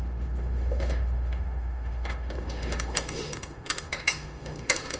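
Sharp metallic clicks and taps of a box-end wrench on the 8 mm bolt holding a motorcycle's gear shift lever as the bolt is loosened. There are a handful of irregular clicks in the second half, over a low hum that fades out about three seconds in.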